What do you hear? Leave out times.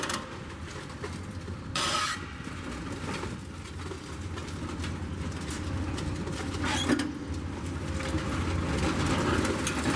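Demolition excavator working concrete rubble: its diesel engine runs steadily under a constant scraping and clatter of concrete and rebar, with several sharp knocks along the way.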